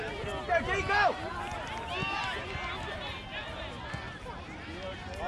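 Several voices calling and shouting over one another across an open soccer field, from young players and sideline spectators, with no single voice standing out.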